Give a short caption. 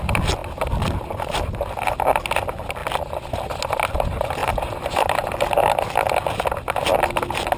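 A camera strapped to a dog's harness jostling as the dog walks along a dirt trail. It makes a steady stream of irregular clicks, knocks and scraping.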